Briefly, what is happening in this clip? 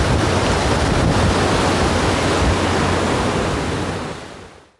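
Wind buffeting the microphone over sea surf, a steady rushing noise.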